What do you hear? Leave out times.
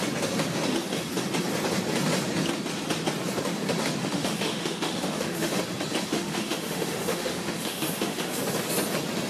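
Freight cars of a long mixed freight train (centerbeam flatcars, covered hoppers, boxcars) rolling steadily past: a continuous rumble and rattle of steel wheels on the rails, with the clickety-clack of the wheels going over the track.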